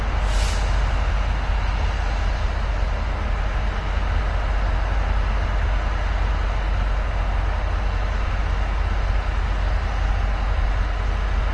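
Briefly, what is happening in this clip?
A steady low outdoor rumble.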